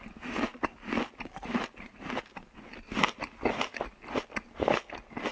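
Close-up chewing of a burger: irregular crunchy bites and wet mouth sounds, a few a second.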